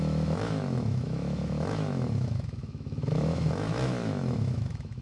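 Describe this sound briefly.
Suzuki DR-Z400SM single-cylinder four-stroke engine running through an MRD aftermarket exhaust. It idles steadily.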